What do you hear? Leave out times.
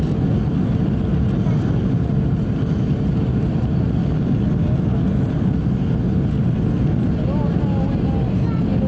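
Steady cabin noise of an Airbus A310-300 on final approach, heard from a window seat over the wing: a dense, even rumble of the jet engines and airflow with a faint steady hum. Faint passenger voices sit underneath.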